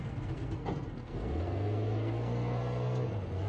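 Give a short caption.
Suzuki outboard motor running steadily.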